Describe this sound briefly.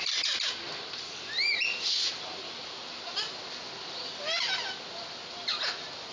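Birds calling in the trees.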